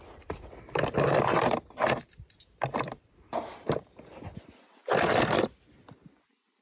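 Toy cars being handled, with several short bursts of clattering and scraping on a hard surface.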